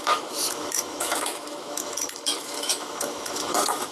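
A metal spoon scraping and clinking in a stainless steel bowl and against glass jars while grated radish and carrot salad is spooned into the jars: a run of scattered light clinks and taps.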